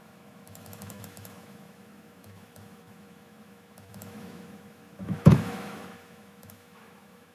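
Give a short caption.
Computer keyboard and mouse clicks picked up by the recording computer's own microphone: four louder knocks spread through, with soft clicks and taps between, over a faint steady hum.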